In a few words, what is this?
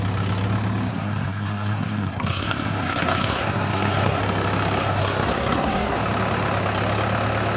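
tractor engine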